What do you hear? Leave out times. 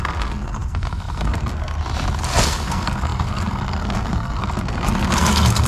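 Water pouring out of the drain hole of a Caterpillar 977 crawler loader's engine oil pan into a drain pan.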